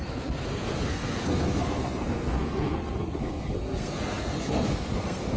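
Wind buffeting the microphone over the steady wash of choppy sea waves.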